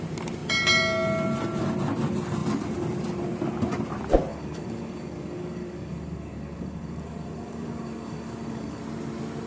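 Doosan DX wheeled excavator's diesel engine running steadily under hydraulic work. About a second in comes a high ringing squeal lasting about a second, and a single sharp knock about four seconds in.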